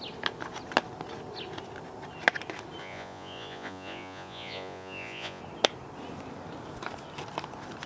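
Sharp, irregular clicks and taps of the plastic door latch assembly and its covers being handled and snapped back on, loudest around two and five and a half seconds in. Birds chirp faintly in the background.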